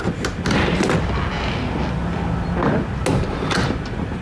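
A few quiet clicks and light knocks from a door's latch and lever handle set as the door is pushed shut and the latch catches in the refitted strike plate, a sign that the sticking fault is cured.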